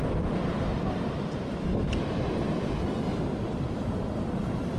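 Wind buffeting the microphone in a steady low rumble, with a short thump about two seconds in.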